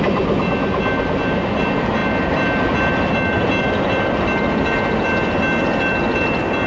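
Freight train rolling past: a steady rumble and rattle of cars on the rails, with a faint high steady squeal over it from about half a second in.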